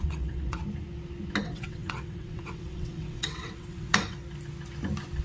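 Pieces of mathri dough frying in hot refined oil in a steel kadhai, a low sizzle throughout. Sharp clicks and knocks come from a knife scraping the pieces off a wooden rolling board into the pan, the loudest about four seconds in.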